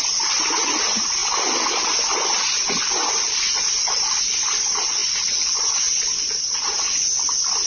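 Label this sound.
wading splashes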